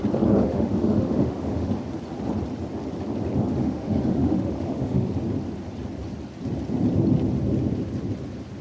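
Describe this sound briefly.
Steady rain falling.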